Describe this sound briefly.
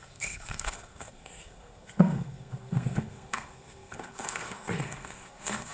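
Plastic parts being handled: a paint bucket, PVC pipe and corrugated hose knocked and shifted, with scattered light clicks, knocks and rustling.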